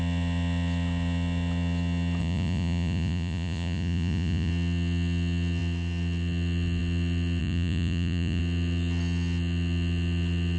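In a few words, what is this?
Stirling generator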